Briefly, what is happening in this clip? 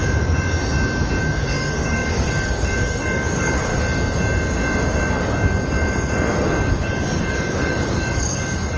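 Double-stacked container train rolling past, its wagons' wheels rumbling steadily over the rails with a steady high-pitched wheel squeal.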